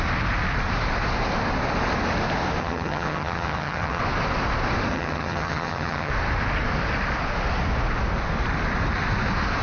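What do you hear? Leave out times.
Sea waves breaking and foaming over a rocky shoreline: a continuous wash of surf that swells each time a wave comes in.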